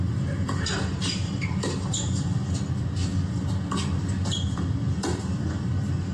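Tennis rally on a hard court: several sharp pops of the ball being struck by rackets and bouncing, irregularly spaced, over a steady low hum.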